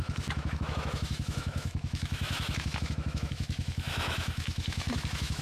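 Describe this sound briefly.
Yamaha trail bike's single-cylinder four-stroke engine idling with an even, rapid beat, over dry grass rustling and crackling as it is pulled by hand.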